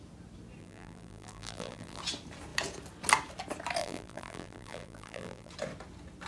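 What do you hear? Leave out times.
A dog crunching and chewing animal crackers.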